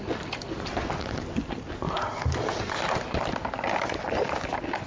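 Close-up eating sounds: a soup-soaked piece of fried rice crust (guoba) being bitten, chewed and blown on, with scattered small wet clicks and short puffs of breath.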